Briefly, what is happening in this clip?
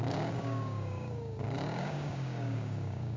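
2018 Subaru WRX STI's turbocharged 2.5-litre flat-four (EJ25) running through a new GReddy catback exhaust with 3-inch mandrel-bent piping and a titanium tip.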